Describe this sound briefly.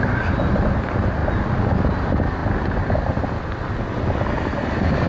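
Outdoor street noise: an uneven low rumble of wind buffeting the phone's microphone, mixed with traffic.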